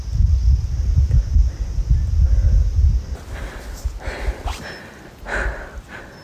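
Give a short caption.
Strong wind buffeting the phone's microphone in gusts, a deep rumble.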